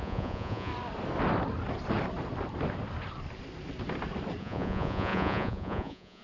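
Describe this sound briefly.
Wind buffeting a helmet-mounted camera's microphone as a BMX bike rolls at speed over a dirt-jump trail, with the rumble of its tyres on dirt and leaves, in surges.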